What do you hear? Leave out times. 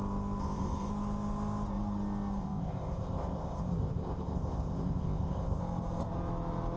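Porsche 944 race car's four-cylinder engine heard from inside the cockpit, pulling hard with its pitch climbing steadily.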